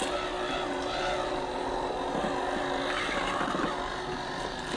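Small electric motor and geared drivetrain of a 1/18 scale RC crawler truck whining steadily as it climbs over rock, rising and falling a little in pitch with the throttle.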